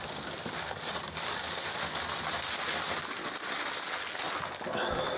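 Thin plastic bag around a flat-screen TV crinkling and rustling as the set is lifted out of its cardboard box by the bag's handles. It fades out about four and a half seconds in.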